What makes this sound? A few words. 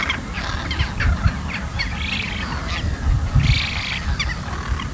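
goose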